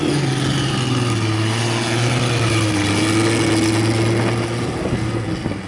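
Turbocharged VR6 engine of a tuned VW Golf Mk4 running with a steady, even engine note as the car rolls slowly past at low speed, then fading as it moves away near the end.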